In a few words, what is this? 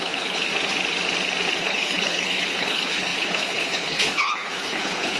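lathe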